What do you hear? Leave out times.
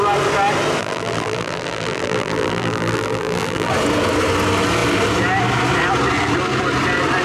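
Super sedan V8 engines racing on a dirt oval, the pack revving up and down as the cars pass and power through the turns.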